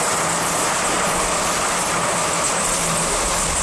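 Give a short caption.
Sydney Trains double-deck electric suburban train running past: a loud, steady rumble of wheels on rail with a steady low hum.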